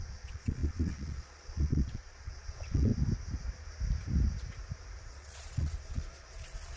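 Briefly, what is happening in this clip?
Wind buffeting the microphone in irregular low rumbling gusts.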